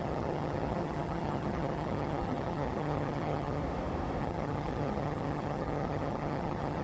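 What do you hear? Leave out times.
CKD8G diesel-electric locomotive idling at a standstill, a steady low hum that does not change.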